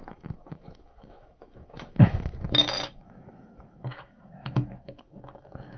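Small plastic clicks and taps as a 3.75-inch plastic action figure is handled and its feet are pressed onto a clear plastic display stand on a wooden tabletop. There is a brief brighter clatter about three seconds in.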